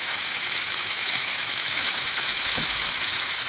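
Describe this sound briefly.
Pork pieces sizzling as they brown in their own rendered fat in a nonstick frying pan, turned with a spatula.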